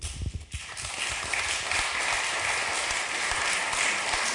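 Audience applauding. The clapping starts within the first second and quickly swells to a steady, dense patter.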